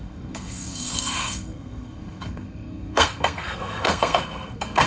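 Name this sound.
whetstone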